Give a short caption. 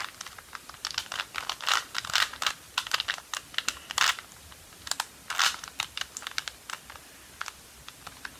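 A plastic Rubik's cube turned quickly by hand, its layers clicking and clacking in rapid runs.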